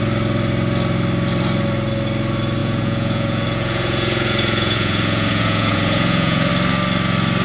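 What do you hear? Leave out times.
Small engine of a towable backhoe running steadily as it powers the machine.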